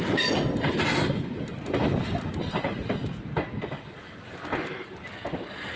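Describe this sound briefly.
Passenger train coaches running on a curve, heard from an open coach door.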